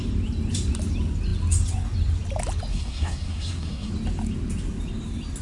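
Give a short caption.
Ambient nature soundscape: small birds chirping and calling in short high notes over a steady low rumble. Scattered short clicks are heard throughout.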